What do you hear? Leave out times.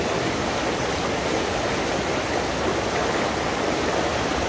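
Swollen stream rushing steadily over rocks in spate, an even wash of flowing water.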